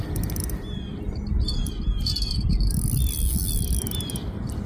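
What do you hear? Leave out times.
Outdoor riverbank ambience: wind rumbling on the microphone under a high, pulsing insect hiss.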